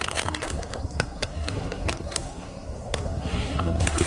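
Scattered sharp clicks and light rustling as a trail camera and its parts are handled and set up by hand.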